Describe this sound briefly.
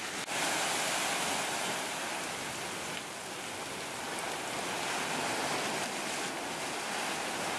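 Ocean surf breaking and churning against a rocky cliff and inlet.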